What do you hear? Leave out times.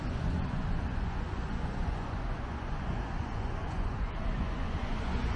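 Steady road traffic on a busy multi-lane city street: cars, vans and motorbikes passing close by.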